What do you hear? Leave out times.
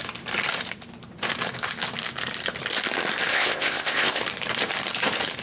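Foil blind bag crinkling as it is handled and opened.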